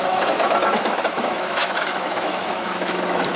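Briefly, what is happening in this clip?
Steady drone of construction-site machinery with scattered sharp knocks.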